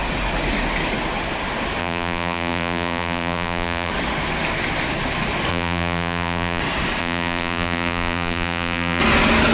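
Swollen river in flood after rain and snowmelt, its fast brown water rushing steadily. About seven and a half seconds in, a louder rushing swell builds and peaks near the end.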